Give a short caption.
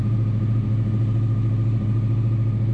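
2014 Yamaha R1's crossplane inline-four engine idling steadily, just after being started.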